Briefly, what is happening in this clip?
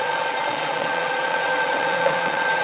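Twin-shaft shredder running steadily with an even, whining hum from its drive while the cutter shafts turn, an oil filter riding on the cutters without being bitten.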